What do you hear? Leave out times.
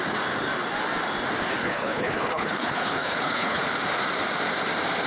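Steady outdoor wind noise on the microphone mixed with small waves washing against a rock breakwater.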